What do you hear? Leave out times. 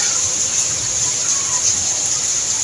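Steady outdoor background: an even high hiss with a few faint, brief chirps.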